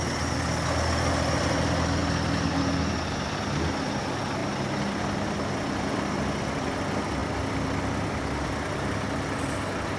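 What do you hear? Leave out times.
Heavy trucks' diesel engines running and passing at low speed.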